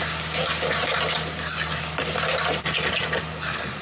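A long metal spoon stirring chopped garlic and onions through hot oil in a steel wok, scraping and clinking against the pan over the sizzle of frying. The garlic has just gone in to fry with the onions and ginger.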